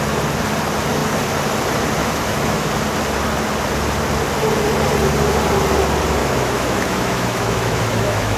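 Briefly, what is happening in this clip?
Outboard motor of a river tour boat running steadily under way, its hum mixed with the rush of water churned up in the wake.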